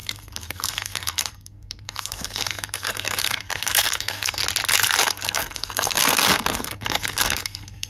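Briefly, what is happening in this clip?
Soap wrappers, the first a clear plastic film, crinkling and tearing as bars of soap are unwrapped by hand, in several bouts with short quieter pauses between.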